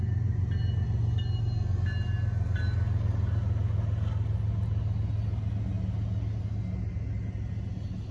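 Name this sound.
freight train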